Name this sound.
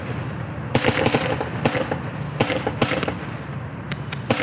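firework cake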